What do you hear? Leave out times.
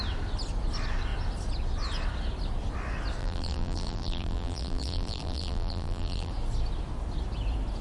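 Birds calling: many short high chirps throughout.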